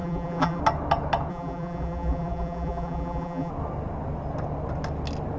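Four sharp metallic clicks about half a second in as the gas pump nozzle is worked and lifted out of the motorcycle's filler neck. A few fainter clicks near the end as the key-locked fuel cap is handled. A steady low hum runs underneath.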